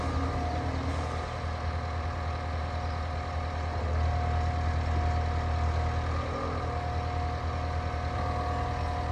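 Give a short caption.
Skid steer loader's engine starting up and running steadily as the machine is driven.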